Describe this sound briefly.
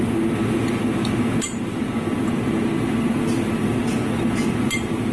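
Metal spoon stirring a dry flour mixture in a glass bowl, with a few sharp clinks of the spoon against the glass, over a steady low background hum.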